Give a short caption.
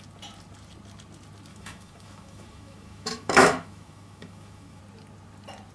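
Kitchen knife cutting through a very tender slow-braised beef neck on a metal platter: faint scrapes and taps of the blade.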